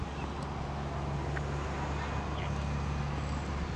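A motor vehicle's engine running steadily, a low hum that grows a little louder about half a second in and then holds.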